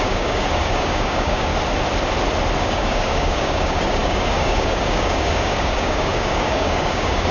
Parkkade, Rotterdam, Netherlands - Ventilation system Maastunnel
Ventilation system inside the Maastunnel. It was a very windy day, the sound of the wind moves through the ventilation system of the tunnel creating a rich noise. It is possible to hear a scooter too. Recording made with Usí pro mics.